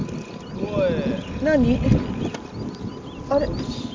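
Birds calling: a few short wavering calls, about a second in and again near the end, over faint, high, repeated chirps.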